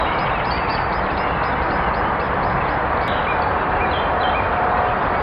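Small birds chirping and calling in short, repeated notes over a steady outdoor hiss.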